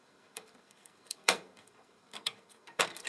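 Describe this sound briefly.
Scattered clicks, taps and rustles of hands working inside an opened AV receiver: plastic wire connectors being pried off circuit boards and wiring and metal chassis parts handled.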